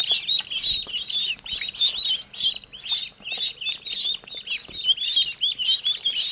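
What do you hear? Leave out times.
A large group of ducklings peeping all together, a dense, continuous chorus of short, high peeps that eases a little at times.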